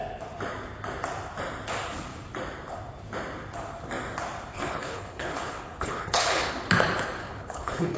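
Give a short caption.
Table tennis rally: a ping-pong ball clicking repeatedly off the paddles and the table, with voices in the room at times.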